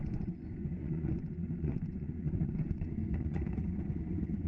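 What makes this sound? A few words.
toboggan sled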